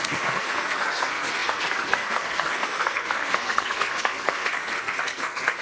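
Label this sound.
audience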